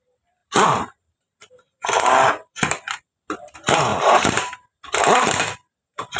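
Impact wrench hammering in about seven short bursts, each lasting about a second or less, as it runs on and tightens the wheel nuts of a car's front wheel.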